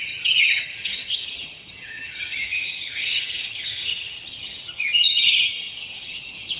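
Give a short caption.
Several birds singing, a steady stream of chirps and quick runs of repeated notes.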